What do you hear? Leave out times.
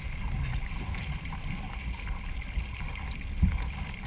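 Racing canoe under way, paddled, with water washing along the hull and a low, uneven rumble of wind and motion on the hull-mounted camera.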